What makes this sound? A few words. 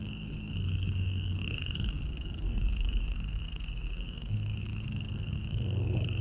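animal call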